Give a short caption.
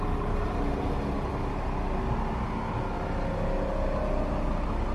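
A London Midland Class 350 electric multiple unit passing close by, a steady rush of wheel and running noise. After a sudden break, a London Midland Turbostar diesel multiple unit approaches with a deep steady engine drone.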